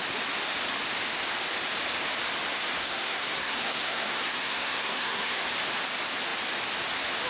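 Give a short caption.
Waterfall crashing down rock into a pool close by: a steady, unbroken rush of falling water.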